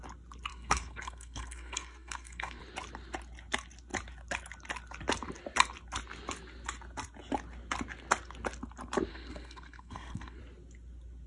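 A husky chewing a strawberry: irregular wet clicks and smacks of its jaws, several a second, that stop about ten and a half seconds in.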